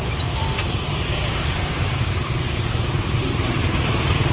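A steady low rumble, with a faint click about a second in.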